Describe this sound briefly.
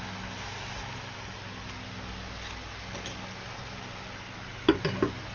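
Stainless steel blender bowl and parts being handled and fitted together: scattered knocks and clatters of metal and plastic parts set down and pushed into place.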